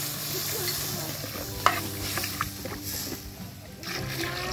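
Water poured into a metal wok of broth, splashing into the liquid and easing off about one and a half seconds in, followed by a few light clicks.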